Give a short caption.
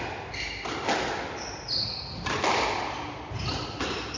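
Squash rally.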